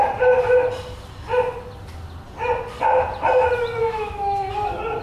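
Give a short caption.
Dog barking in bursts.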